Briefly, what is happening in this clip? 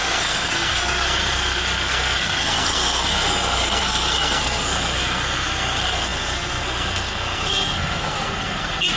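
Kubota M6040 tractor's diesel engine running under load as its front blade pushes soil and a stump, its level swelling and easing throughout.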